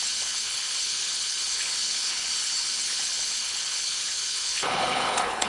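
Electric heat gun running, a steady hiss of blown hot air with a faint low hum, shrinking heat-shrink tubing onto a crimped battery cable lug. The hiss cuts off about four and a half seconds in.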